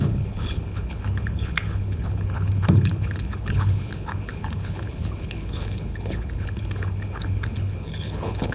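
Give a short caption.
A baby macaque biting and chewing juicy watermelon, with scattered small crunches and wet smacks, and now and then a knock or scrape as pieces are handled on the plate.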